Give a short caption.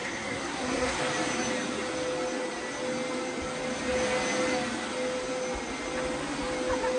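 Hoover upright carpet cleaner running steadily while shampooing carpet.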